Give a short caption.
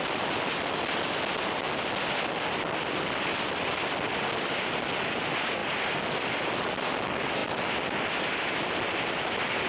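Steady rush of air and turbine noise aboard a BVM F9F-6 Cougar radio-controlled jet in flight, picked up by its wing-mounted camera. A faint high whine steps a little lower in pitch a couple of times.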